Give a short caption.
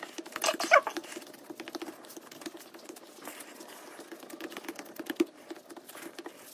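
Bread dough being kneaded by hand on a floured granite countertop: a run of soft pats, presses and small taps.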